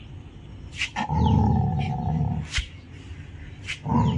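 Rottweiler growling: a long, low growl starting about a second in, then another starting near the end.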